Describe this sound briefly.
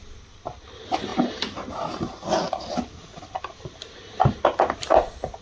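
Clear plastic accessory boxes being lifted out of a foam-lined case drawer and handled.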